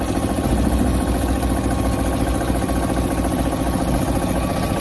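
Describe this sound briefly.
Brother 661 sewing machine running steadily as it stitches a zigzag seam through a thick folded strap, its motor and needle mechanism freshly cleaned and oiled.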